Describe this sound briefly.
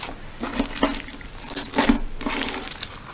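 Clear slime being worked by hand, giving faint, sticky crackles and small pops.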